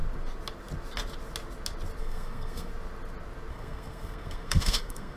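Hands handling plastic slime containers and packaging: scattered light clicks and taps, with a louder short clatter near the end.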